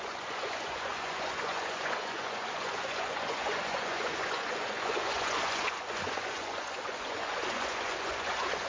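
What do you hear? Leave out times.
Steady rushing and babbling of a flowing river's water.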